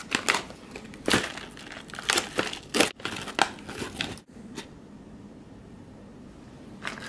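An MRE shortbread cookie pouch of foil-lined laminate crinkling and being torn open by hand. The sound stops about halfway through, with a brief rustle near the end.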